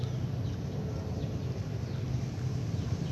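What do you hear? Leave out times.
Outdoor ambience.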